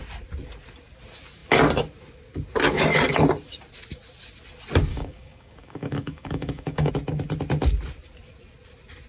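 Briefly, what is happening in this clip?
Hand-carving basswood with a small carving gouge: quiet scraping cuts and small ticks, the louder strokes coming in runs.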